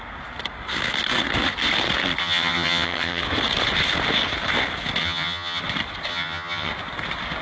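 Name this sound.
horse hooves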